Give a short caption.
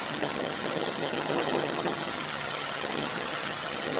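Farm tractor's diesel engine running steadily while it works the flooded paddy.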